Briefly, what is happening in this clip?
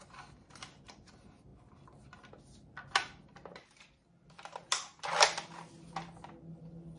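Sharp plastic clacks of toy foam-dart blasters being worked by hand: about a dozen clicks and snaps, spaced irregularly.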